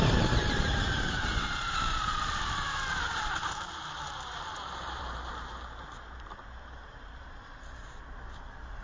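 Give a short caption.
Brushless electric motor of a 10s-powered 1/8 RC buggy (a Neu 1521), heard from a camera on the car.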